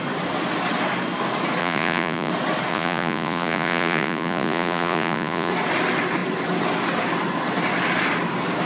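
Direct-to-garment inkjet printer running as it prints onto a T-shirt: a steady mechanical whirr that swells about once a second with each back-and-forth pass of the print head.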